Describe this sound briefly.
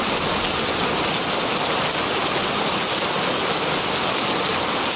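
Heavy rain falling steadily in an even hiss.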